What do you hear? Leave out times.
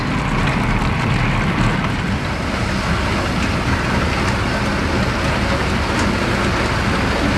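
HO scale model goods train running along the track: a steady whirring and rolling noise from the locomotive motors and wagon wheels, with light clicks as the wheels pass over the rail joints.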